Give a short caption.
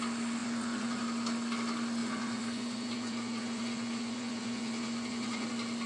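Late-1960s Sears Coldspot 18,600 BTU window air conditioner running, with its newly fitted Fasco fan motor: a steady, unchanging hum over an even rush of air from the fan.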